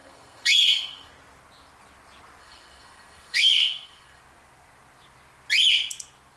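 Cockatiel calling: three loud, short rising calls, each about a third of a second long and two to three seconds apart.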